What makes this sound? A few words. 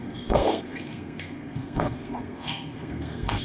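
hands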